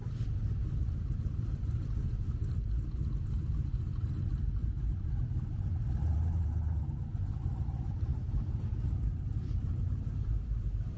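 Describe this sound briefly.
Engines of classic cars rumbling low as they roll slowly past one after another.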